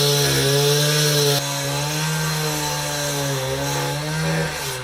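Handheld disc cutter (cut-off saw) cutting concrete paving blocks: a steady motor note over the gritty noise of the disc grinding through the block. The sound becomes quieter and duller about one and a half seconds in, and the motor note drops and fades near the end.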